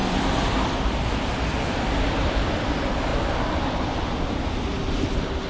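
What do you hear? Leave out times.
Street traffic noise.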